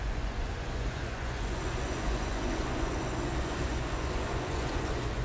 Troyes, France - Cathedral bells
The cathedral bells ringing ten, from the museum. These bells are heavy and old, but it's only an heap of terrible cauldrons. Linkage are completely dead, it's urgent to make works inside the bell tower. A sad bell ringing, this could be better.